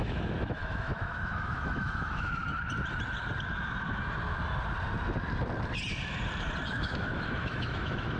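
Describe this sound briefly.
OTL Storm electric go-kart driven hard around an indoor concrete track: the motor's whine rises and falls as it brakes and accelerates through the corners. Its tyres squeal briefly in each turn.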